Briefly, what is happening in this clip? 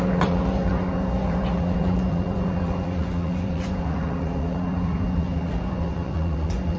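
Scattered clicks and snaps of plastic trim clips as a car's plastic top cover panel is pressed back into place.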